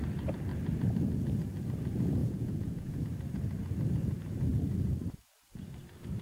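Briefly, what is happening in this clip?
Wind buffeting the camcorder microphone.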